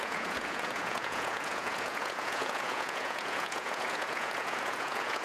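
A large audience clapping steadily, many hands together in sustained applause.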